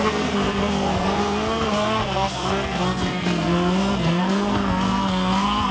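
Trophy truck engine running hard, its pitch rising and falling as the throttle comes on and off.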